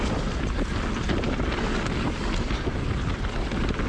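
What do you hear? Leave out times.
Mountain bike rolling fast down a dirt trail: steady wind rush on the camera microphone mixed with tyre noise and a constant patter of small clicks and rattles from the bike over the ground.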